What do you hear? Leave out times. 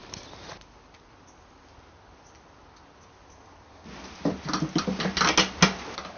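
A carving knife slicing thin shavings from a green-wood spoon in a few faint cuts.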